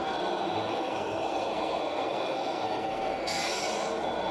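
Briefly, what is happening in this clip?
Steady engine drone from the sound modules of radio-controlled model trucks.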